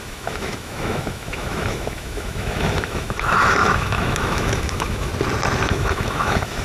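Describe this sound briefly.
Wind and water rushing past a small sailboat.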